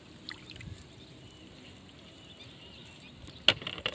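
Soft water sloshing around legs wading in shallow water, with quiet knocks from a wet cast net and its chain weights being handled on a floating plastic jerrycan; one sharp click near the end.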